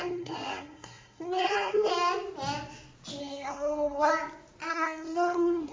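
A young girl singing unaccompanied, in short held phrases with brief pauses between them.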